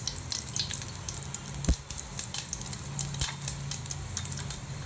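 Mustard and fenugreek seeds sizzling and crackling in hot oil in a stainless steel pot: the tempering for sambar. A single sharp knock about two seconds in is the loudest sound.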